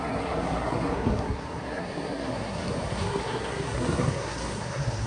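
Street ambience: a steady low rumble of traffic and wind on the microphone, with a vehicle engine hum rising briefly in the middle.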